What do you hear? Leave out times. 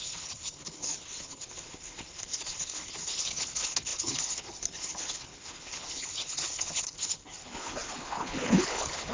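Freshly caught shrimp rustling and pattering as they are handled and sorted in the bottom of a wooden canoe.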